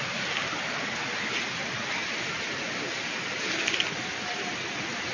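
Shallow rocky stream running over stones, a steady rush of water, with a few light clicks about four seconds in.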